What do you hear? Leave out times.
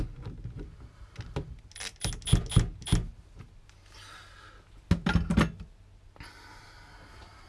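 Cordless brushless impact gun on a low torque setting rattling down the ring-gear bolts of a Detroit TrueTrac differential.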